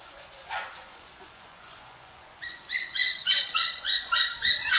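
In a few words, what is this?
dog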